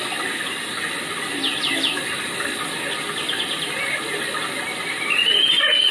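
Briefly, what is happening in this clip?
Steady rush of running water.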